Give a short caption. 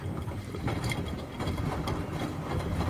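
Miele W2241 washing machine tumbling the laundry during the wash phase: a churning rumble of the drum turning with wet washing.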